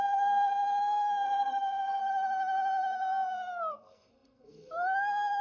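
Conch shell (shankha) blown in long held notes: one steady note of about four seconds that scoops up at the start and sags away at the end, a brief break, then a second blast starting about four and a half seconds in.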